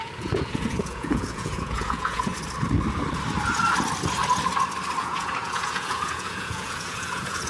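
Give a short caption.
Golf cart driving along, its body and canopy knocking and rattling over the pavement.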